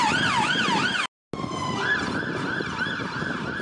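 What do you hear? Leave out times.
Emergency vehicle sirens: a long falling wail.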